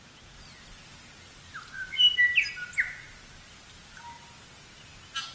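A bird calling: a quick run of short, clear whistled notes about one and a half seconds in, then a single fainter note. A brief sharp click follows near the end.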